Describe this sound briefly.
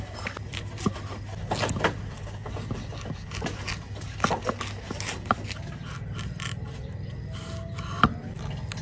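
Irregular scraping and sharp clicks of hand work preparing a pork hock, over a steady low hum.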